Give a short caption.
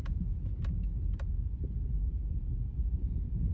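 A car driving slowly over a cracked, broken road, heard from inside the cabin: a steady low rumble of tyres and suspension.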